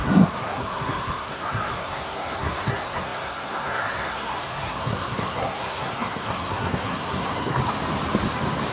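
Soft, irregular thuds of a horse's hooves cantering on a sand arena, the strongest about half a second in, over steady outdoor background noise with faint distant voices.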